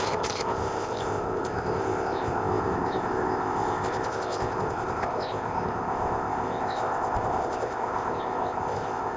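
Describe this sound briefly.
A train passing at steady speed: even rolling noise from wheels on rail, with several quick groups of clicks as wheelsets run over rail joints.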